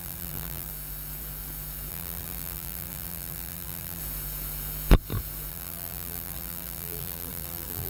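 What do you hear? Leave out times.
Steady electrical mains hum on the audio line.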